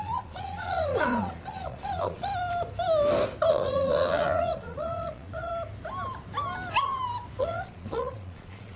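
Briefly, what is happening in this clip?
Pakistani bully puppies whimpering and whining: a string of short, wavering whines.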